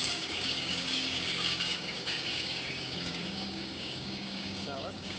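Steady roar and hiss of a commercial kitchen's gas burner heating a stockpot of oil, over a low hum.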